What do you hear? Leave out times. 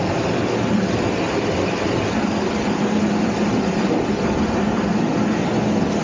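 Pressure-washer wand spraying a high-pressure jet of water onto the engine and frame of a stripped motorcycle, a loud steady hiss of spray.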